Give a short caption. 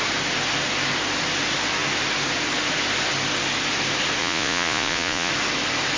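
Steady, even hiss of background noise with a faint low hum, unchanging throughout.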